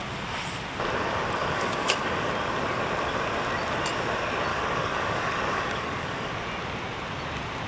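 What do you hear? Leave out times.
Gas canister cooker (Firemaple Star X1) being lit.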